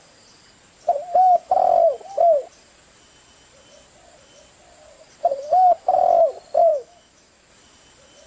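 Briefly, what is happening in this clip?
Spotted dove cooing: six short phrases of three or four rounded coo notes each. The first three follow close together.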